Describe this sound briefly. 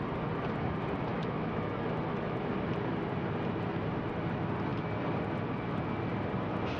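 Steady engine and road noise of a moving bus, heard from inside near the front.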